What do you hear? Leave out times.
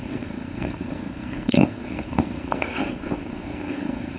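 Kitten purring, a faint steady rumble.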